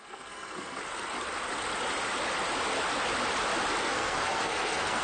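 Steady rushing, splashing water of pool water features, the pool-design render's ambient water sound. It starts about a third of half a second in and swells over the next two seconds.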